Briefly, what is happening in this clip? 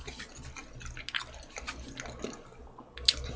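Eating sounds: wet chewing and mouth sounds, with scattered light clicks of metal chopsticks against the dishes, over a low steady hum.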